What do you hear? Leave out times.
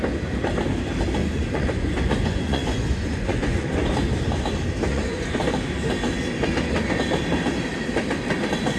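Freight cars of a Union Pacific manifest train rolling past at steady speed: a continuous rumble of steel wheels on rail with clickety-clack over the rail joints.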